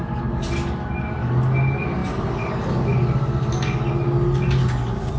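City bus running under way, heard from inside: a steady engine drone that swells twice, with a few knocks and rattles from the ride.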